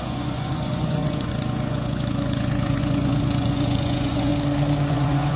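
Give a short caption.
Toro TimeMaster 30-inch walk-behind mower's engine running steadily, its pitch holding level throughout.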